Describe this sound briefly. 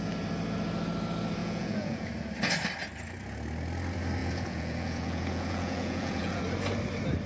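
Diesel engine of a backhoe loader running steadily, its pitch stepping up and down a few times.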